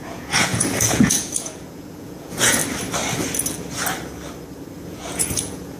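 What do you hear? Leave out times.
A Shih Tzu and a Boston terrier play-fighting, making rough dog vocal and breathing noises in short bursts.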